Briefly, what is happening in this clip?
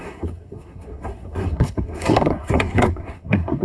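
Hand-threading a water supply line's plastic coupling nut onto a faucet's brass shank inside a sink cabinet: irregular scraping, rubbing and small clicks as the nut is screwed and unscrewed on a thread that won't start easily, with a few low thumps.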